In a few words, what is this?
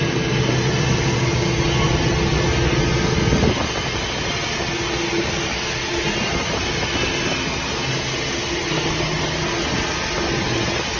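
tractor engine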